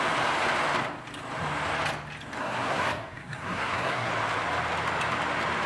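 H0 model freight trains rolling over curved three-rail track with a home-made brass-wire centre conductor, giving a steady rolling rumble of wheels and pickup shoes on the rails that dips briefly three times in the first half.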